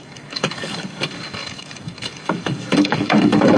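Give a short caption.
Scattered knocks and clicks on wood.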